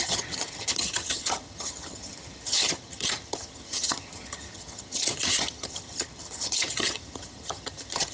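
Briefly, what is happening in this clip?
Paper picture-and-word cards being leafed through, slid and set down on a cloth-covered surface: irregular soft rustles and light taps of card stock.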